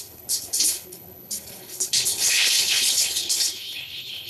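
Wet long hair squeezed and rubbed between the hands during a hair wash: a few short wet squishes, then a longer, louder wet rush of water about two seconds in.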